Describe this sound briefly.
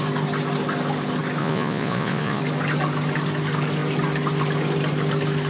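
Water from a slate wall fountain sheeting down the slate panel and trickling into the river-rock basin at its foot: a steady, even trickle with no breaks, over a steady low hum.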